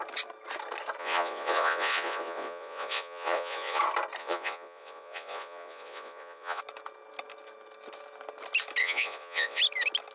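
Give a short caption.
Small tool-and-parts handling on a TRX4M mini RC crawler chassis: a small screwdriver and plastic and metal parts clicking, ticking and scraping in scattered light strokes.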